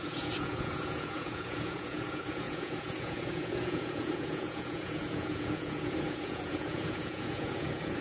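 Steady mechanical hum of a running motor, an even drone with a constant pitch that does not rise or fall.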